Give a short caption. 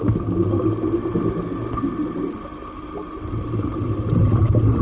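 Scuba divers breathing underwater.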